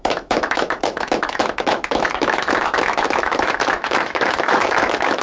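Applause: many hands clapping, thickening after the first second or so, then cutting off abruptly near the end.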